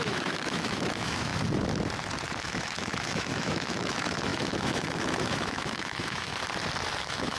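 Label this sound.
wind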